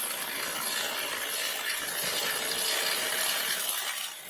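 Heimerdinger ratchet clicking rapidly and without a break as it turns the rotating engine stand, slowly rolling the engine over.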